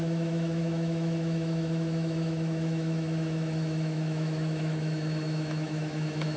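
Seaplane's propeller engines droning steadily in the cabin, a low even hum, while the plane flies low over the water. Near the end a higher beeping tone starts.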